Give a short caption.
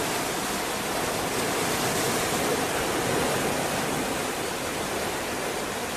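Atlantic Ocean waves: a steady rushing of surf that slowly swells and eases.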